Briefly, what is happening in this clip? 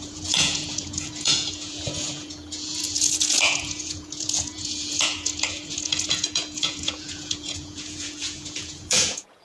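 A metal cake server clinking and scraping against a cut-glass plate as a slice of baked tajine is cut and lifted. A steady low hum and hiss run under it, with a few sharp clinks.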